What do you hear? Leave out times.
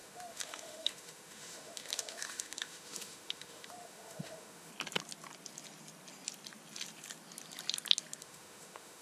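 Hands squishing and stretching a large glitter slime packed with beads and foam balls, making irregular sticky clicks, crackles and pops.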